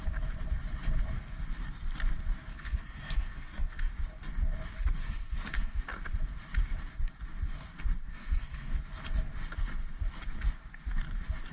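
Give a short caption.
Wind buffeting the microphone as a hiker walks, with footsteps and trekking-pole tips tapping irregularly on a tarmac lane.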